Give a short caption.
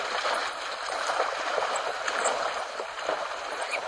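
Splashing and sloshing water as African wild dogs chase an impala through a shallow waterhole.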